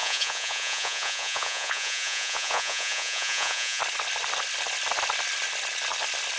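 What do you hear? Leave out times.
Fine paintbrush dabbing fabric paint onto a cloth shawl: many light scratchy ticks over a faint steady hiss.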